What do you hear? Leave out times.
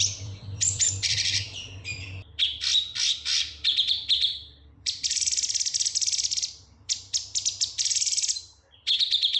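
Orange-bellied leafbird (cucak cungkok) singing a rapid, varied stream of short chirps and whistles.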